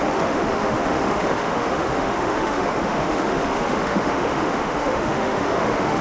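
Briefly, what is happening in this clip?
Shallow river water running over rocks in a riffle: a steady, even rush of flowing water.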